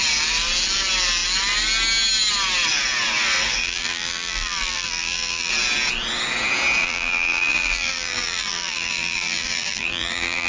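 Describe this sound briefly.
Dremel rotary tool with a cutoff wheel running with a high whine, cutting the metal tabs off a dead LiPo cell. The pitch keeps dipping and rising as the wheel bites.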